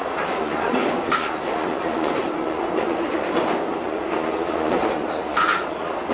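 Diesel railcar running at speed, heard from the front of the train beside the driving cab: steady engine and wheel noise with a few sharp clacks as the wheels pass over rail joints.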